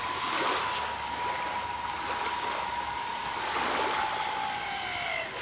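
Twin electric motors and propellers of a Dynam PBY Catalina RC model seaplane whining steadily as it taxis on the water. The pitch sinks slowly, then drops off near the end as the throttle comes back. A rushing hiss of water runs underneath.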